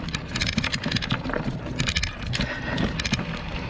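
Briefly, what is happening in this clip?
Trek mountain bike ridden over a dirt and rocky trail: wind buffeting the microphone with a heavy rumble, tyres crunching on gravel, and the bike rattling and clattering over rocks.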